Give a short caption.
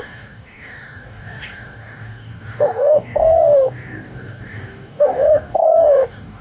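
Dove cooing.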